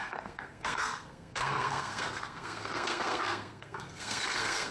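Fiskars knife drawn from its plastic sheath past the sheath's built-in V-shaped hard-metal sharpener, with a few sharp clicks. This is followed by several scraping strokes as the blade cuts through newspaper, a test of whether the sharpener has honed the edge.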